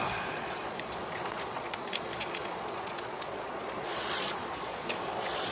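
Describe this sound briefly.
Continuous high-pitched insect trill held at one steady pitch, with faint clicks of a cat chewing and licking food from a plate close by.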